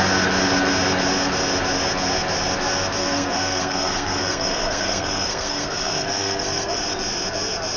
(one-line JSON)
{"title": "Stalida, main promenade - welding, soccer and scooters", "date": "2012-09-30 13:06:00", "description": "loud cicada in a tree, a man welding the the railing of his balcony, soccer game on TV in a nearby bar, tourists cursing bikes along the promenade", "latitude": "35.29", "longitude": "25.43", "altitude": "5", "timezone": "Europe/Athens"}